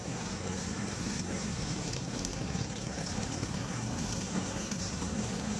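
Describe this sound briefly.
Cruiser motorcycle engines running at highway speed alongside the car, blended with steady wind and road noise. The engine note shifts up and down a few times.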